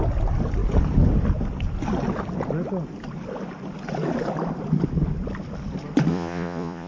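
Kayak being paddled: a double-bladed paddle dipping into and pulling through the river water, with irregular splashing from the blades.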